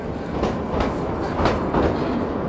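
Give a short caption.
Kalka–Shimla narrow-gauge toy train running, heard from a coach window: a steady rumble with sharp clicks of wheels over rail joints.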